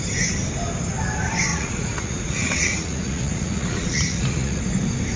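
Night-time chorus of forest insects: a steady high-pitched drone, with a short chirping call repeating about once every second and a bit.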